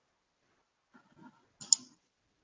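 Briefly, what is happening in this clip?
Computer mouse clicks.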